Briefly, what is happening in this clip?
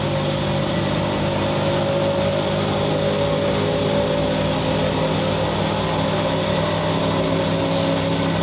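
Siemens Siwamat washing machines running: a steady motor hum and whine whose tones climb slowly in pitch as a drum speeds up.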